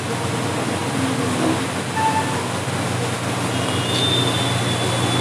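Steady low mechanical hum with a hiss over it, and a faint high tone for about a second near the end.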